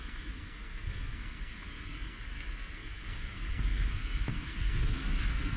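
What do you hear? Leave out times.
River whitewater rushing and splashing around a kayak running rapids, with heavy low buffeting on the microphone.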